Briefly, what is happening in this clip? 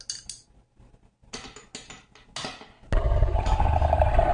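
Metal clinks and clanks of a plumber's tools knocking against the pipes under a kitchen sink, scattered and irregular.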